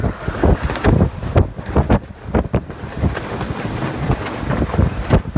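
Gusting wind of a summer storm squall buffeting the microphone in irregular blasts.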